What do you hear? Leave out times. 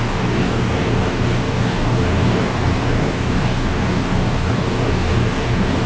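Steady faint hiss with a low hum: room tone, with no distinct sound standing out.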